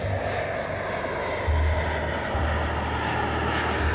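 Giant radio-controlled Airbus A380 model flying past, its kerosene-burning model jet turbines giving a steady rushing whine, with the pitch dipping slightly near the end.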